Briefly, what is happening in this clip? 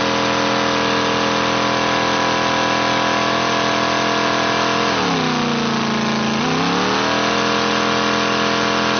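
Mud-bog truck's engine held at high revs while stuck in deep mud.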